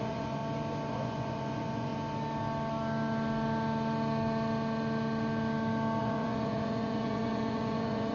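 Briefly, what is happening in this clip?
Aircraft ground support equipment powering the jacked-up jet's systems during function checks, a steady machine hum of several fixed tones.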